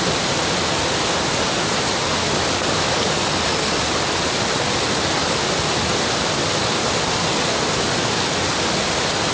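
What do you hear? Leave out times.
Water spilling over a small concrete weir into a muddy stream: a steady, even rushing.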